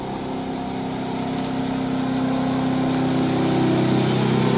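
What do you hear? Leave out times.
Inboard engine of a 1930s wooden speedboat running at speed.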